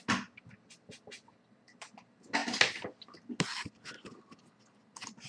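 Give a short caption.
Soft, scattered handling noises, short rustles and taps coming a few at a time with quiet gaps between.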